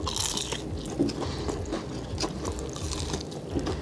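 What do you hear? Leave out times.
Biting into and chewing sauce-coated, bone-in fried chicken wings close to the microphone, with repeated crisp crunches.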